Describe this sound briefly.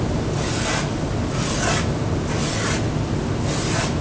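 Pen scratching on paper while drawing circles.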